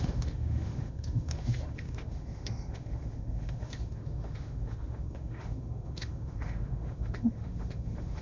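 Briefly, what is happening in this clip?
A person biting and chewing a crispy breaded chicken wrap close to the microphone, with scattered crunches and clicks, over a steady low hum.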